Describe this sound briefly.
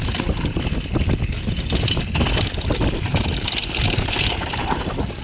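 Wind buffeting the microphone of a downhill mountain bike's on-board camera, with the tyres running over a dry dirt trail littered with dead leaves and steady knocks and rattles as the bike crosses bumps at speed.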